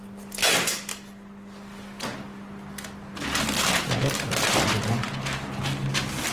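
Masking paper crinkling and rustling as it is handled and smoothed over the scooter: a short burst about half a second in, then a long stretch of continuous crackling in the second half.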